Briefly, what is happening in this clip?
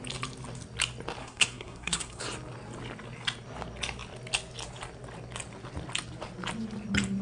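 Close-miked chewing and crunching of mughlai paratha eaten by hand: a quick, irregular run of wet mouth clicks and crunches, over a low steady hum.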